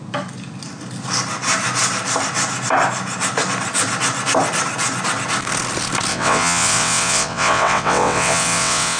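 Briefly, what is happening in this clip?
Belt grinder running with a steel knife blade held against the belt in a grinding jig, a steady hiss.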